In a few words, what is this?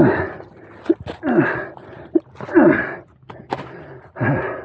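breathing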